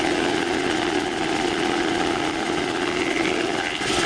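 Single-point fly cutter spinning under machine power, cutting the teeth of a small 16-tooth brass gear blank indexed on a dividing head: a steady motor hum with continuous cutting noise, a little louder near the end.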